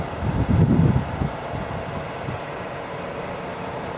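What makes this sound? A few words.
combine harvester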